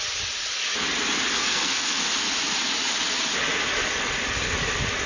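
Large whole fish frying in a big wok of hot oil, hissing and sizzling loudly as liquid is poured into the pan through a strainer. The hiss grows fuller about half a second in and holds steady after that.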